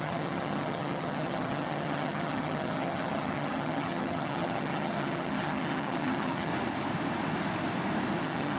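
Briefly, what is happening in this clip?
A shallow, fast-flowing river rushing over rocks and boulders: a steady rush of water.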